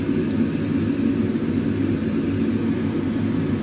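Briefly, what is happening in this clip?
Spice paste sautéing in a nonstick pan over a steady low rumble.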